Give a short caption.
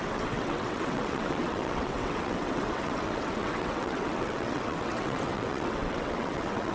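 Shallow river rapids rushing steadily, a constant roar of fast water.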